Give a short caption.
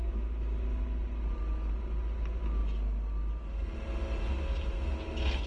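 Caterpillar 297C compact track loader's diesel engine running steadily under load as it drives.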